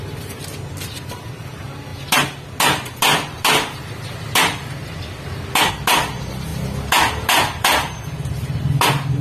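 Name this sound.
hammer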